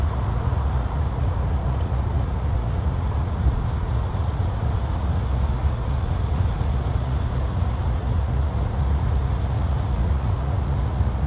Limburg Süd, ICE Bahnhof / station - Bahnsteigende / platform end, ICE3 high speed train passing
am Ende des Bahnsteigs, Atmo, Klimaanlage eines Gebäudes in der Nähe
Der Bahnhof ist viergleisig ausgebaut. Die beiden mittleren Gleise dienen als Durchfahrtsgleise und sind in fester Fahrbahn ausgeführt. Durchfahrende ICE können den Bahnhof darauf ohne Geschwindigkeitsverminderung mit bis zu 300 km/h passieren, während haltende Züge über Weichen die beiden Außenbahnsteige mit 100 km/h anfahren. Eine Brücke, die von beiden Bahnsteigen mit je einer Treppe und einem Aufzug erreicht werden kann, überspannt die Gleisanlage und ermöglicht den Zugang zu Gleis 4 (Züge Richtung Köln).
platform end, ambient, aircon of a nearby building
The station is served by regular InterCityExpress services. Due to Limburg's relatively small size, passenger traffic is rather low, although commuters to Frankfurt am Main value the fast connections. Some 2,500 people use the station daily.